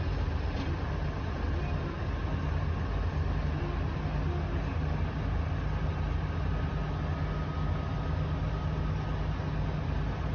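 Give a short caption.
Interior of a 1997 Nissan Diesel UA (KC-UA460HSN) city bus on the move: its diesel engine drones at a steady pitch under a constant rumble of road and tyre noise, heard from inside the cabin.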